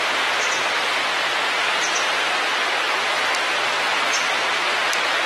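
Steady outdoor woodland background hiss, with a few faint short high chirps and a couple of light clicks.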